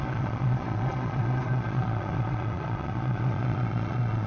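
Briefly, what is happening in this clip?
AM car radio static: a steady, loud hiss with a constant low hum and a few faint crackles, the interference picked up from lightning discharges.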